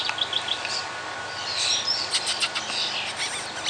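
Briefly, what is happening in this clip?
Birds chirping and calling again and again.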